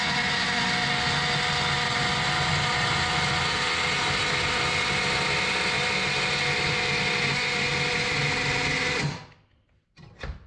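Oscillating multi-tool running steadily as its blade cuts through a steel engine windage tray. The buzz stops abruptly for about a second and a half near the end, then starts again.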